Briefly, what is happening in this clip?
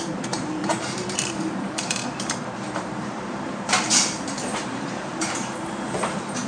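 Metal forearm crutches clicking and clanking as they are handled and set down on a tiled floor, with a run of irregular sharp knocks and metallic clinks.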